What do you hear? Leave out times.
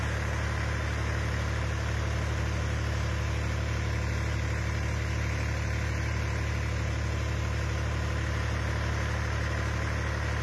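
An engine running steadily at one constant speed with a deep hum, over the hiss of water spraying from impact sprinklers.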